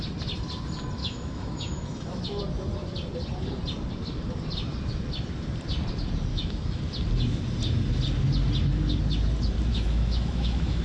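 A cat chewing and licking food from a coconut-shell bowl right at the microphone, making quick short clicks at about three a second. A low rumble grows louder in the second half.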